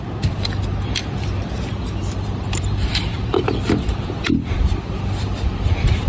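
Plastic drain grates clicking and knocking as an old grate is lifted out of a round lawn drain and a new one is set into the opening and pressed into place. Scattered light clicks, with two sharp clicks about three and a half and four and a half seconds in.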